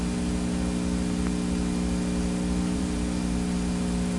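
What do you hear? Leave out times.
Steady electrical mains hum with a layer of hiss, as on a blank stretch of old videotape. It holds several low tones together and never changes beyond small shifts in their balance.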